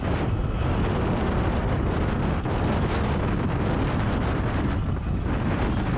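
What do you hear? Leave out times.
Loud, steady wind noise buffeting the microphone while riding an electric dirt bike along a dirt trail, with a low rumble from the ride underneath.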